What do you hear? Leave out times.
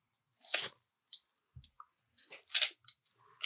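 A small packet of slime inclusions being torn open and crinkled in the hands.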